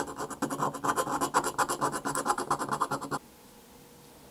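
Small hand file scraping the edge of a diecast zinc toy body in quick, even back-and-forth strokes. It is truing up the metal, and the strokes stop abruptly about three and a half seconds in.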